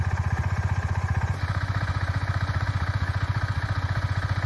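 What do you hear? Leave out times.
KTM Duke 250's single-cylinder engine idling steadily while it warms up, with an even, fast pulsing beat.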